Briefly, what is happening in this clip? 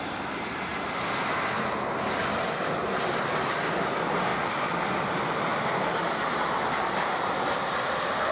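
Airbus twin-jet airliner on final approach and landing: a continuous jet-engine roar that builds to its loudest as the aircraft passes close.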